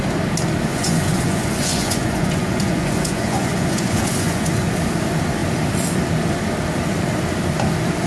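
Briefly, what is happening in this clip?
Okra stir-frying in a nonstick wok over a gas burner: a steady low rush with light sizzling, and the spatula scraping and tapping against the wok a few times.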